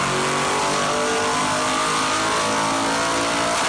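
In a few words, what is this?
car engine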